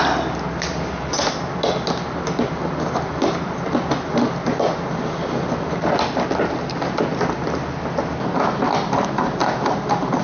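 Hand screwdriver turning the windshield mounting screws into a motorcycle fairing: a run of small, irregular clicks and ticks, busiest near the end.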